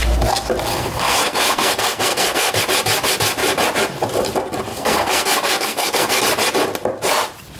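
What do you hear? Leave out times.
Small wooden strip rubbed back and forth by hand on a sheet of sandpaper laid flat: a rapid scratching with a few short pauses.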